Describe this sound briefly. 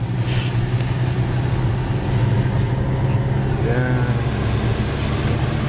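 Steady engine and road noise inside a Hyundai Sonata's cabin while driving on a wet mountain road, a constant low drone with tyre hiss above it.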